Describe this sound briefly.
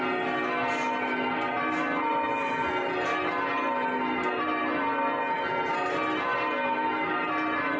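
A newly restored ring of six church bells being raised, the bells striking over one another in a continuous, jumbled clangour, heard from the ringing chamber below.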